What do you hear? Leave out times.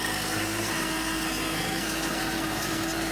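Kubota L5018 SP tractor's diesel engine running steadily under load as it pulls a disc plough through the soil.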